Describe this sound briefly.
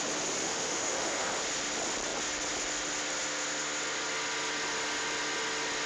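Boat motor of a small metal boat running steadily at speed, with water rushing past the hull.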